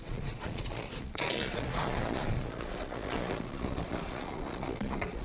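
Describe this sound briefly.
Nylon backpack being handled as its compression straps are undone: fabric and webbing rustling and sliding, with a few sharp clicks.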